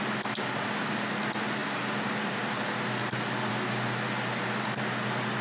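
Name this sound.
computer mouse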